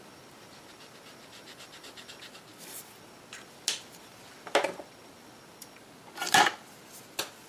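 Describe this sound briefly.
Brush-tip alcohol markers stroked back and forth on paper, a faint rapid scratching, broken by several sharp clicks and taps from handling the markers and their caps.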